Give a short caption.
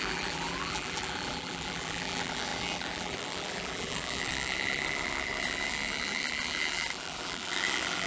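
Engine and road noise heard from inside a moving car, with other traffic passing close by. It runs steadily.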